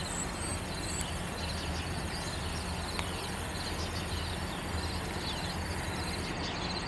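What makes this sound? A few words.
diesel locomotive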